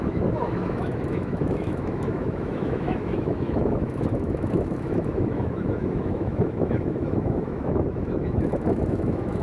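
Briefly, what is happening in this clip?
Steady wind noise on the microphone over a boat's engine running and the sea washing along the hull.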